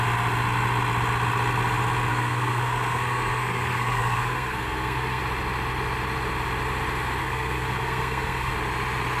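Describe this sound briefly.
JCB JS81 tracked excavator's diesel engine running steadily under load as the machine climbs onto a flatbed lorry, with a deep, even hum.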